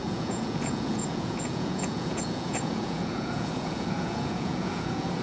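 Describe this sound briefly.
Steady mechanical hum and air rush of a laboratory benchtop shaker and the lab's equipment running.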